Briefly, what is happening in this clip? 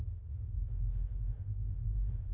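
SVS SB-3000 subwoofer playing a movie soundtrack's deep, loud, chest-pounding bass, turned up to just below the point where it would distort; almost nothing sounds above the low bass.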